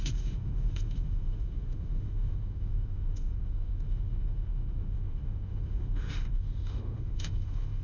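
Steady low engine and road rumble heard inside a moving taxi's cabin, with a few short, sharp clicks or rattles scattered through it.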